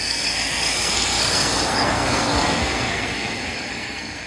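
A vehicle passing by: its noise swells to a peak about halfway through and then fades away.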